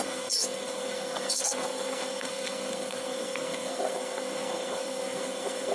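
A few short rustling, scraping handling noises in the first two seconds as the ink bottle is put aside and a tissue box picked up, then only faint handling sounds. A steady faint hum runs underneath.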